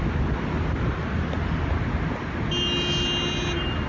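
Street traffic rumbling steadily, with a steady high-pitched tone about a second long near the end.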